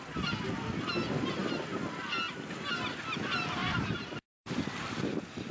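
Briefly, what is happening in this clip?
A Magellanic penguin colony calling: many short, overlapping honking calls over the wash of waves.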